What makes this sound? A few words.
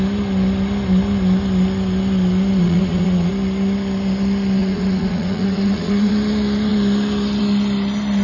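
diesel truck engine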